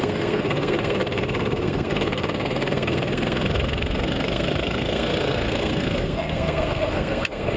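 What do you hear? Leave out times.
RT8 racing kart's engine running at speed on the track, its pitch rising and falling as the driver accelerates and lifts off through the corners, with a few short dips in level.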